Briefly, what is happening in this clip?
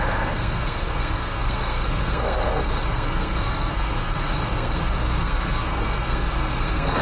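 Hot air rework station blowing steadily on a circuit board to keep it hot, a rushing hiss with a faint high whine.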